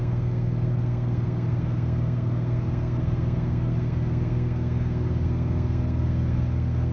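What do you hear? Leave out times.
Cessna 180 Skywagon's six-cylinder Continental O-470 engine and propeller droning steadily in flight, heard inside the cockpit, with a constant deep pitch that holds unchanged.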